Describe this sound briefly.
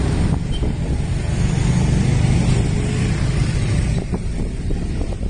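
Road traffic.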